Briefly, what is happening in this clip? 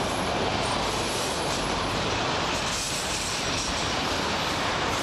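Freight train's autorack cars rolling past close by: a steady, loud rumble of steel wheels on rail, with clacking as the wheel sets cross rail joints.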